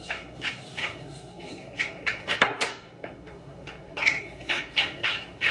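Hand-turned pepper and salt grinders being twisted over bowls, giving a run of short grinding clicks about three a second, with one sharp knock about halfway through and a short pause before the clicking starts again.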